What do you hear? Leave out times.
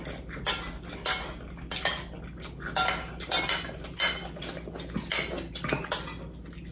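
Metal spoons and forks clinking and scraping against ceramic soup bowls as two people eat noodles.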